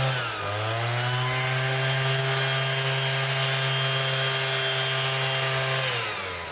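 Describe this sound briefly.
Small petrol engine running at high revs.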